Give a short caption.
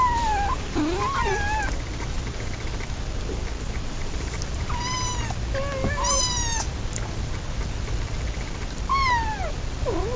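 Siamese kittens mewing faintly: high, thin mews that fall in pitch, in three short bouts with quiet between.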